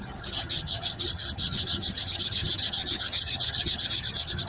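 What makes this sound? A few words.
rubbing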